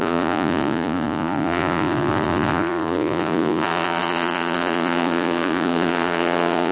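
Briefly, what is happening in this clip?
Gasser drag cars' engines revving hard at launch and on the run down the drag strip, the pitch climbing and dropping again through the gear changes.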